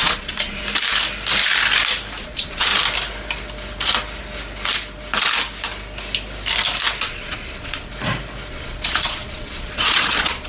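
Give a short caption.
Silicone spatula spreading thick cake batter in a parchment-lined baking tin.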